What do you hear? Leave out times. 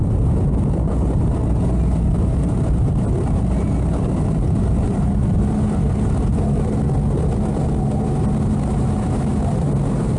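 A motorboat under way: its engine runs steadily, with wind rushing over the microphone and water hissing along the hull.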